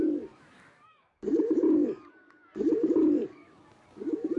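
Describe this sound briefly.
Pigeon cooing.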